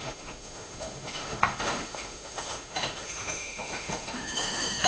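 Kitchen sounds: sizzling, with metal utensils clinking and scraping against a pan and several sharp clinks, one ringing briefly about three seconds in.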